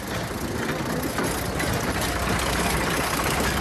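Small narrow-gauge diesel locomotive running slowly past while hauling passenger carriages: a steady low engine hum over the rumble of wheels on rail, growing louder toward the end, with one sharp click about one and a half seconds in.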